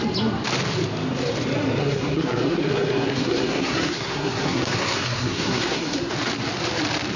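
Busy cooking-area ambience: several people chattering in the background, with frequent sharp clicks and knocks of clattering cookware and utensils.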